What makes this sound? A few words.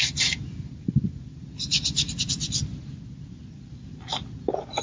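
plant stems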